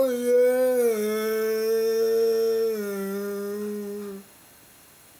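A man's voice holding one long wordless sung note, which steps down in pitch twice and stops abruptly about four and a half seconds in.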